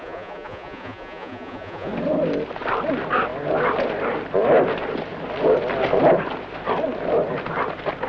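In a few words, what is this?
dog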